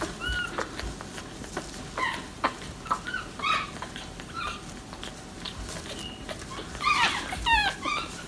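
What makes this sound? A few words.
puppy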